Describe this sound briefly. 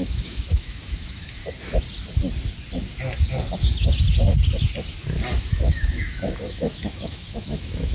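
Farm animals in a pen calling.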